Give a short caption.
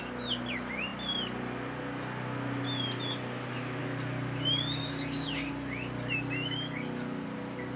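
Black magpie-robin singing: three bursts of varied clear whistles and sharp up- and down-sweeping notes.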